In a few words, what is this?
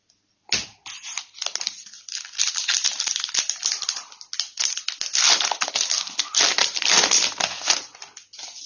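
card pack wrapper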